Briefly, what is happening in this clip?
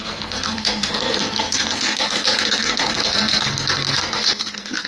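A spoon stirring sugar into a jug of fresh orange juice, clinking against the sides in a fast, steady run of small clicks.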